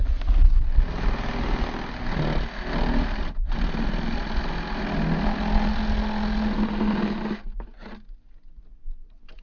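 A small electric motor running in stretches: a steady hum that stops for a couple of seconds and starts again. Wind buffets the microphone at the start.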